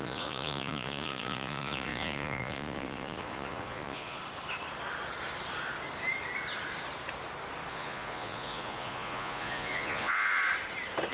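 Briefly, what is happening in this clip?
Wild birds chirping and trilling over a steady outdoor background hum.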